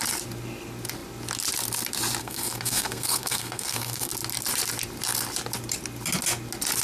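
Clear plastic packaging bag crinkling in irregular rustles as it is cut open with scissors and handled.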